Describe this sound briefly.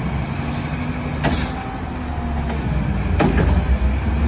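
Garbage truck engine running with a heavy low hum.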